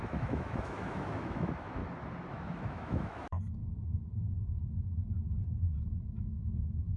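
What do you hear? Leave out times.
Footsteps knocking on the wooden plank walkway of a covered bridge.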